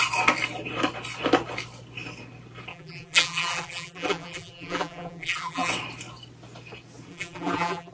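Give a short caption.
Ice being crunched and chewed close to the microphone: rapid, dense crackling from bites of an all-ice popsicle, with short pauses between mouthfuls.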